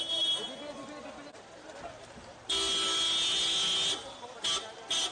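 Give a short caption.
Vehicle horn honking: a few short toots.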